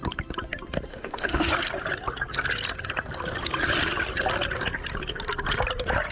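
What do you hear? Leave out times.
Underwater bubbling and gurgling water noise, a dense irregular crackle of bubbles.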